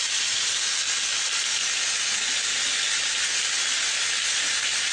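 Steady, even hiss at a constant level, with no distinct motor whine or clicks.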